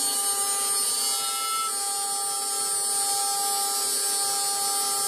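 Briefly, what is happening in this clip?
6040 CNC router's spindle running at 11,000 rpm, a quarter-inch two-flute solid carbide spiral bit milling aluminum plate dry, with no coolant, in a light 0.25 mm cut at a very slow feed.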